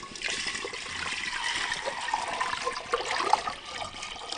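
Water poured from an aluminium bowl into an aluminium cooking pot: a steady splashing stream, starting about half a second in.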